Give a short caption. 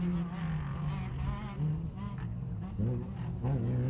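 Off-road race vehicles passing on a dirt course, their engines revving up and falling back through gear changes as each one comes through.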